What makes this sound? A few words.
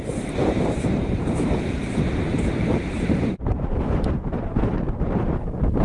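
wind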